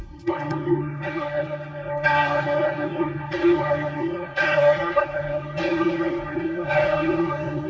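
Church bell of Braunschweig Cathedral ringing, starting just under half a second in: about eight strokes a little over a second apart, each leaving a long humming ring that carries into the next.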